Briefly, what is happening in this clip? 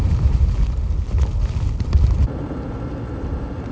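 Vehicle engine and road noise, with a steady low hum, while following a snowplow in a white-out.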